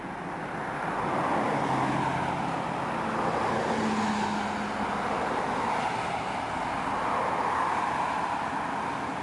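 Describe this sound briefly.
Chevrolet Camaro Z28's V8 engine revving up and down again and again.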